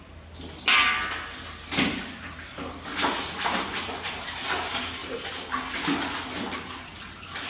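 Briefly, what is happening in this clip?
Clothes being hand-washed in a metal basin of soapy water: irregular splashing and sloshing as the wet cloth is lifted, rubbed and scrubbed.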